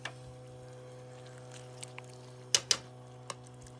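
A few sharp clicks and knocks of a utensil against a metal wok of simmering curry, the loudest being two close together just under three seconds in, over a steady low hum.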